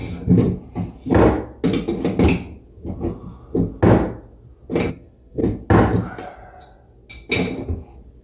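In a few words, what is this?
hose fitting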